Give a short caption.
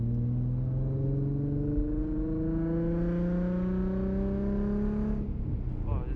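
Nissan 350Z's 3.5-litre V6 heard from inside the cabin.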